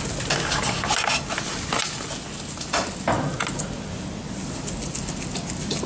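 A hairless guinea pig chewing and tugging at dry hay: irregular crisp crunches and rustles of hay stalks, with a few louder snaps in the first four seconds.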